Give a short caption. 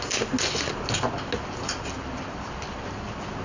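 Clear plastic packet of stick-on fly eyes crinkling and clicking in the fingers as a sheet of eyes is taken out.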